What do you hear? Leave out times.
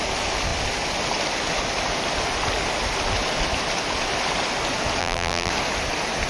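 Shallow mountain stream rushing steadily over rocks and cobbles.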